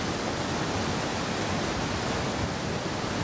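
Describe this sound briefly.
Steady rush of a waterfall and white-water river rapids, an even, unbroken noise of falling water.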